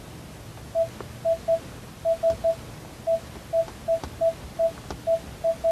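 Key-press beeps from a 2021 Ford F-150's centre touchscreen as letters are typed on its on-screen keyboard: about fourteen short beeps, all at the same mid pitch, coming at an uneven typing pace.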